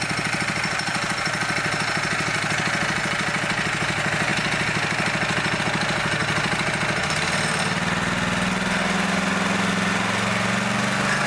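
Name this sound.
small engine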